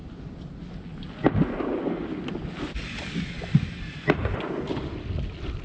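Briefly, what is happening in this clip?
About five sharp knocks and clicks of fishing gear being handled aboard a small boat, over a low steady background of wind and water.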